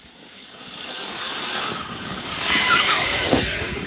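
Arrma Kraton RC monster truck driving on its brushless motor, with a whine that wavers in pitch as the throttle changes. It grows louder as the truck approaches and is loudest about three and a half seconds in.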